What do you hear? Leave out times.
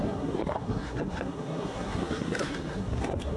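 Footsteps and scuffs over a shell-crusted rock ledge, with frequent irregular clicks and knocks of gear, over a steady rush of surf.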